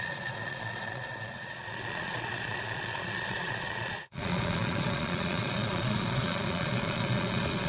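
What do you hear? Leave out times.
Handheld butane canister torch burning steadily, its flame hissing as it heats a copper refrigerant pipe joint for brazing.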